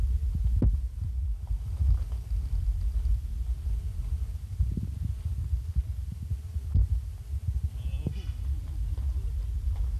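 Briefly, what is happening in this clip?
Low, steady rumble inside a car's cabin as it drives over a rough gravel road, with a few sharp knocks from bumps in the road.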